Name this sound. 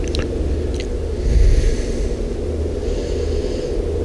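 breathing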